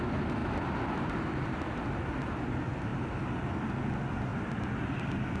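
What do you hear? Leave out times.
Twin-engine high-wing propeller airliner passing low overhead, its engines a loud steady drone that starts abruptly.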